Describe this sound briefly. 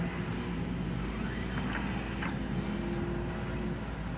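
Excavator's diesel engine running steadily under work, with a thin high whine held throughout.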